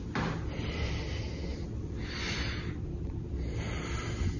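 Soft breathing close to the microphone, about three slow breaths, with one small click about a third of a second in.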